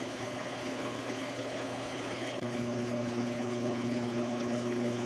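Metal lathe running, a steady motor and gear hum with a whine, as it turns and then drills a small metal spacer. A second, lower whine joins about two and a half seconds in.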